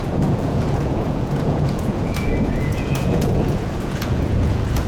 thunder approaches, it starts to rain.
(Sony PCM D50)
Berlin, Germany